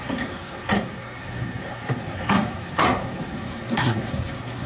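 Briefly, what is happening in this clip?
Tap water running into a stainless-steel sink while a fresh abalone is scrubbed with a brush under the stream, with a few sharp knocks and a quick run of clicks along the way.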